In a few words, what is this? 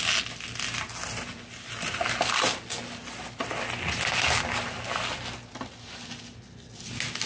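packaging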